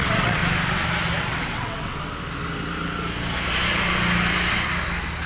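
Road traffic: a steady low hum with a rushing noise that swells twice, about half a second in and again around three and a half seconds in.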